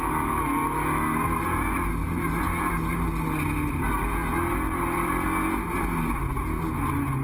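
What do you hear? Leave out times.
Renault Clio RS Group A rally car's 2.0-litre four-cylinder engine heard from inside the cabin, driven hard. The revs climb and fall again and again as the driver shifts gears and brakes for corners.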